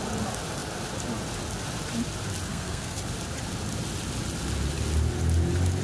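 Light rain falling: a steady even patter with scattered drop ticks. A low steady hum joins near the end.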